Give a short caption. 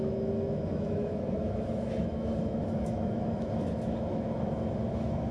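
Singapore MRT electric train running, heard from inside the carriage: a steady rumble of wheels on rail with a low, constant motor hum.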